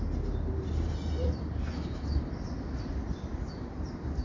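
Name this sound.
bird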